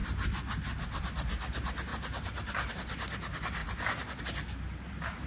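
Dried herbs crumbled and rubbed between fingertips over a pan, a dry crackling rustle in a fast, even rhythm that stops about four seconds in.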